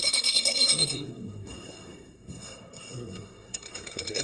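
Metal chak-pur sand funnel being rasped: a rod rubbed along the ridged cone sets it buzzing so that fine coloured sand trickles out onto the mandala. A high, fine rasp that stops about a second in and starts again near the end, with faint low voices beneath.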